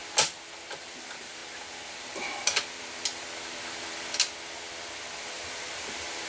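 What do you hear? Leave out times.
The bolt of a Mossberg ATR 100 bolt-action rifle is being worked again and again, making irregular clusters of sharp metallic clicks and clacks as .243 Winchester rounds are fed, chambered and ejected. This is a function check that the freshly reassembled rifle loads and ejects correctly.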